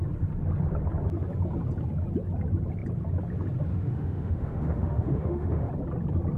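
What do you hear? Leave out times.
Underwater ambience with a steady low rumble of water.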